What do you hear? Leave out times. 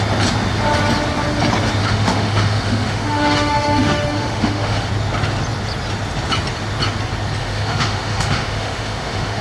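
Metre-gauge passenger train coaches rolling away over the rail joints and points, wheels clicking and clacking over a steady low rumble.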